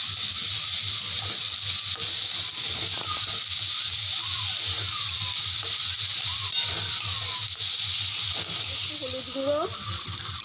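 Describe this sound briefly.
Chopped onion, green chilli and garlic sizzling in hot oil in a steel kadai, stirred with a spatula that knocks and scrapes against the pan.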